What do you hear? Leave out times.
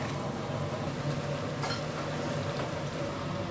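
Broth pouring and running into a large cauldron of seasoned greens, over a steady low hum.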